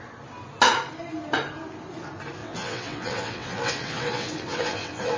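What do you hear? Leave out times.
Metal spoon clanking and scraping in a pan as mixed nuts are dry-roasted and stirred.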